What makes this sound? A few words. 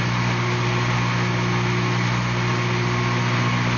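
microwave oven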